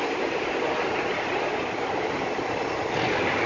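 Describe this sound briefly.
Two-car Hitachi RHN diesel multiple unit pulling out and passing close by.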